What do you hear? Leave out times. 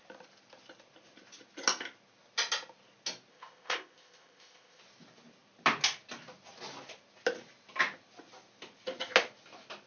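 Irregular sharp clicks and knocks of plywood discs being handled, glued and pressed down over a steel spindle, with a glue bottle set down on the table.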